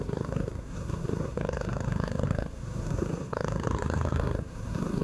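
Norwegian Forest cat purring, faint, in a steady rhythm of breaths in and out about one per second.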